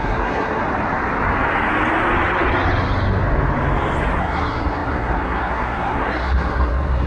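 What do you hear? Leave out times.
Car being driven.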